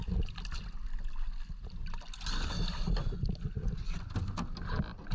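Choppy water slapping and sloshing against the side of a small boat's hull at the waterline, with wind buffeting the microphone. A louder splash comes near the end.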